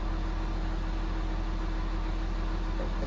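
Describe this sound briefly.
2003 Porsche Boxster's flat-six engine idling steadily and smoothly just after being reinstalled, with a few short clicks or knocks.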